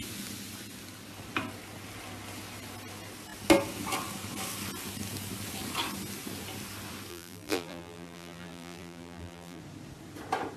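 Vegetables sizzling as they stir-fry in a wok, a metal spatula stirring and scraping with a few sharp knocks against the pan, the loudest about three and a half seconds in. The sizzling stops about seven and a half seconds in, and a couple of quieter clatters follow near the end.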